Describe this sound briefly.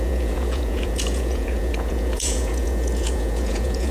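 Close-up chewing and crunching of food, including bites of crisp cucumber slices.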